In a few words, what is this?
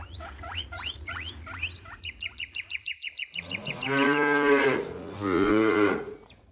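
cow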